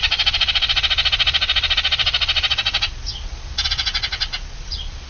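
An animal's rapid trill for about three seconds, a shorter trill about a second later, and short high falling calls repeating every second and a half or so.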